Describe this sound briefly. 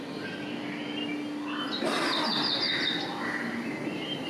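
Bird calls in a recorded wildlife soundscape: scattered chirps and whistles over a soft background hiss.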